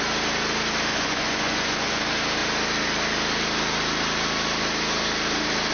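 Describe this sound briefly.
Wood-Mizer LT15 portable band sawmill running steadily, its engine under load as the band blade cuts through a pine log.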